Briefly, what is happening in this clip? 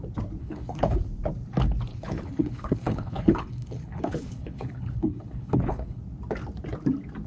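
Irregular knocks and clatter of gear being handled aboard a small fishing boat, over a low rumble.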